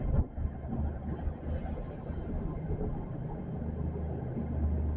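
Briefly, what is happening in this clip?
GWR Hitachi Intercity Express Train's underfloor diesel engines running at the platform as a steady deep drone.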